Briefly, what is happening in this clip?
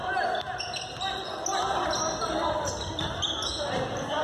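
A basketball is dribbled and bounced on a hardwood gym floor, the thuds echoing through a large gym along with players' and spectators' voices.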